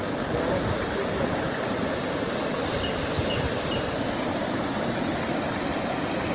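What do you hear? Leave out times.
Floodwater flowing fast across a submerged road, a steady rushing sound.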